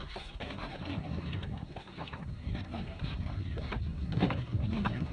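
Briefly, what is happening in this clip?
Water splashing and rushing along the wooden hull of a small sailing boat under way, in irregular bursts, with wind buffeting the microphone.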